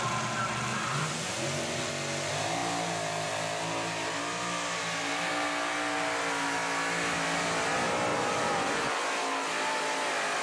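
Multi-engine modified pulling tractor's supercharged engines at full throttle, dragging a weight-transfer sled. The engine note rises about one and a half seconds in, then holds high and steady.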